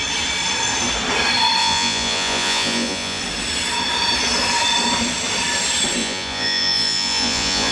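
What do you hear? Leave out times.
Steel wheels of slow-moving trains squealing on the curved tracks and switches of a station throat.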